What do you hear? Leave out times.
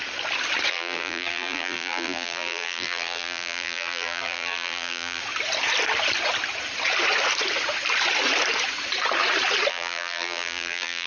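Shallow stream water splashing and sloshing in irregular steps as people wade through it, over the steady trickle of the flowing stream.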